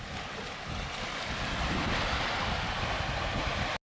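Wind buffeting the microphone over the wash of small waves on a sandy beach, growing louder about halfway through; the sound drops out for a moment near the end.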